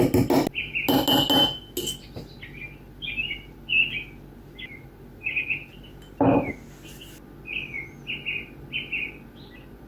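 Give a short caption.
Small birds chirping off and on throughout, with clinks of a fork and ceramic cup.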